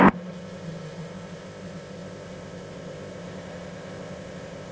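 Outdoor street sound cuts off abruptly just after the start. It leaves a steady electrical hum with a few higher overtones and faint hiss from the recording's blank stretch.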